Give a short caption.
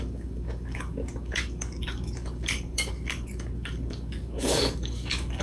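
Close-up chewing of spicy mixed noodles with sea snails and shiitake mushrooms: wet mouth smacks and crunches, with a few louder slurps of noodles. Metal chopsticks click against the ceramic bowl.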